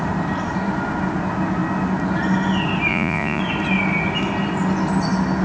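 Newly hatched pigeon squab peeping: a few thin, falling cheeps in quick succession around the middle, over a steady low hum.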